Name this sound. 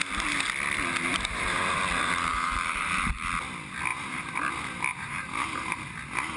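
dirt bike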